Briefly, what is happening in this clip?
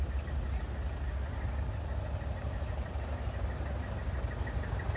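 Large diesel truck engine idling with a steady deep rumble.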